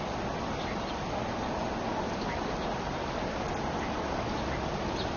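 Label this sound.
sparrow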